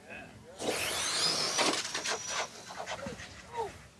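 Radio-control drag car launching down the strip: a burst of tyre and motor noise about a second in, with a high motor whine that rises, holds briefly and then fades as the car runs away.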